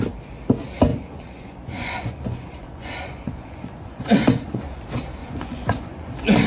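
Shoes stamping and shifting on a car tyre lying on its wheel, forcing the tyre bead down over the rim: a few sharp knocks, with puffs of breath and grunts of effort between them.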